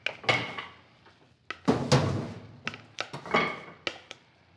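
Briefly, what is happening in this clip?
Irregular kitchen clatter: a sauté pan, its lid and utensils knocking and scraping against each other.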